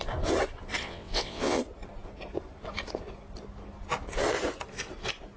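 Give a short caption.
Close-miked mukbang eating sounds: wet chewing and slurping of glass noodles in a thick braised-pork sauce, with small clicks of chopsticks in the bowl and several louder wet mouthfuls.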